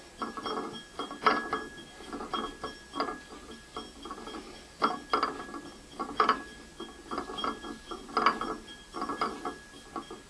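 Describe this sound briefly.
Potter's banding wheel being turned by hand.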